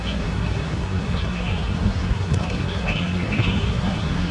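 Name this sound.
machinery hum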